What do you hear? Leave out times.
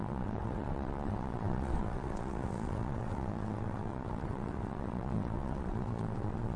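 Cabin noise inside a moving 2023 Opel Grandland GSe plug-in hybrid: steady tyre and road rumble.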